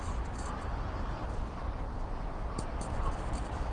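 Steady outdoor background noise: a low rumble with a soft hiss above it, with no distinct event standing out.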